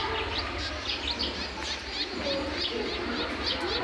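Small birds chirping over and over, short high downward chirps about three or four a second, over a low rumble.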